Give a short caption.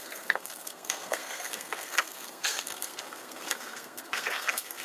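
Raw buffalo meat being mixed by hand in an aluminium pot: irregular wet squelching with small clicks and knocks.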